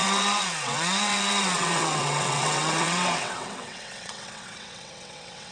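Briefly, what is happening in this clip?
A few light knocks.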